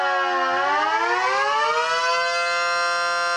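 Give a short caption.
Mini ACA Screamer dual-tone electromechanical siren running, sounding a chord of two tones together.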